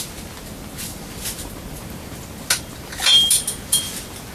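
Hands working a hook free of a caught fish without pliers: a few light clicks and rustles, loudest in a quick cluster with a brief squeak about three and a half seconds in.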